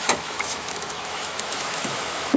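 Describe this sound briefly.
Oars rowing a small wooden Port Aransas skiff: the blades swish and splash through the water.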